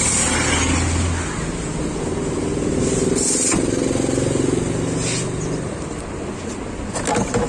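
Cardboard rustling and plastic toy-stroller parts knocking and clattering in their box as they are handled, with the loudest knocks near the end. Under this, the hum of a passing motor vehicle swells to a peak about three and a half seconds in and fades away.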